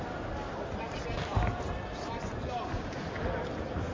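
Thuds of boxers' punches and footwork on the ring canvas over the voices and shouts of a crowd in a hall. One sharp thud about one and a half seconds in is the loudest.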